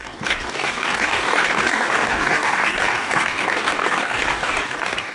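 Applause from a crowd, a dense patter of clapping that fades in at the start and fades out near the end.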